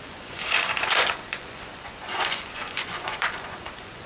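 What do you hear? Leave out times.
Ragdoll cat scratching at cat litter in a hooded plastic litter box: irregular bouts of gritty scraping and clicks.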